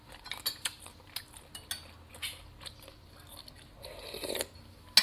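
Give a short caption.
Close-up eating sounds: chewing on shrimp, with scattered sharp clicks and clinks of a metal spoon against a china bowl and plate.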